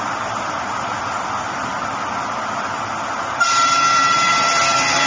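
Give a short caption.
Electric-driven circular saw with a 900 mm blade running with a steady whir.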